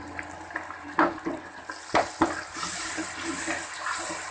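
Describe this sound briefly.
Masala frying in oil in a steel pot, sizzling while a metal spoon stirs it. The spoon knocks and scrapes against the pot several times.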